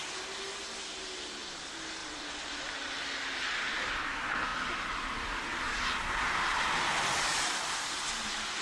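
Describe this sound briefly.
Two hypercars accelerating hard past one after the other on a wet track, each engine rising and falling in pitch with a loud hiss of tyre spray off the soaked road.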